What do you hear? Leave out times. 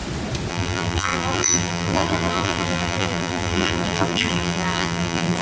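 Tableware clicks while eating.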